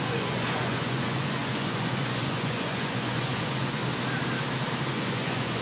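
Beef slices sizzling on a hot BBQ-steamboat grill pan: a steady, even hiss that does not let up, with a steady low hum underneath.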